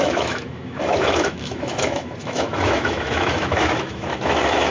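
Toy goods-carrier truck loaded with plastic toys being pushed across a concrete floor, its wheels making a gritty rolling and scraping noise in about five uneven surges.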